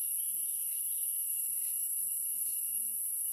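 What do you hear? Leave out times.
Steady high-pitched drone of insects with a thinner steady insect tone beneath it, and a few faint short scratchy sounds.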